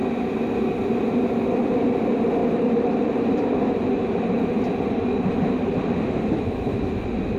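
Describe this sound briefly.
A Y500-series electric train running through a subway tunnel, heard from inside the car: a loud, steady rumble of wheels on rails with a humming tone that holds steady for most of the time.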